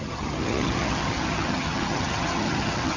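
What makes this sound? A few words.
stream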